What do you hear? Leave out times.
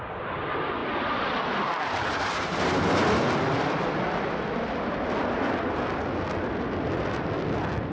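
Blue Angels F/A-18 Super Hornet jets flying low overhead in formation.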